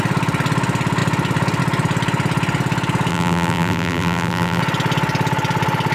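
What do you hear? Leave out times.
Small boat engine running steadily, its note rising slightly over the stretch.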